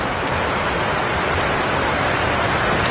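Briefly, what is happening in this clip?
Steady rain falling, an even hiss of drops with no break.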